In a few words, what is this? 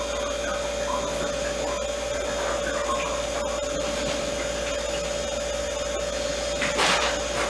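ice machine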